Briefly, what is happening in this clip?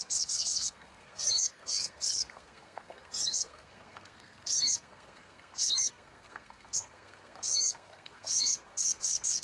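Sunbird (sogok ontong) chattering: rapid runs of sharp, high chips, with two long dense runs and short clusters and single chips between them.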